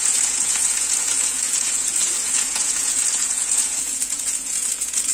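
Chopped chicken-fillet cutlets sizzling steadily as they fry in hot oil in a frying pan.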